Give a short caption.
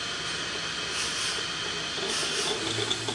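Metal parts clicking as the yoke and yoke screw are fitted onto a chrome-plated brass scuba regulator first stage.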